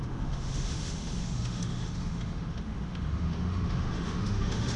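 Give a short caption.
2019 Duramax L5P 6.6-litre turbo-diesel V8 heard from inside the pickup's cab, accelerating from a near stop to about 40 mph.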